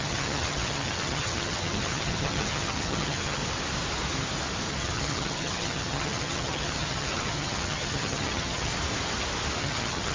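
Steady rain: an even hiss of falling rain, with brief low rumbles about two seconds in and again near the end.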